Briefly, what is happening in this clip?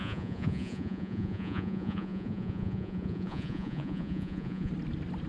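Steady low engine hum holding an even pitch.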